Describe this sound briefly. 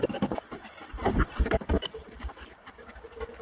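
Narrow chisel pressed and levered by hand into a softwood block to cut a small square hole: irregular sharp cracks and clicks of wood fibres giving way, some in quick runs.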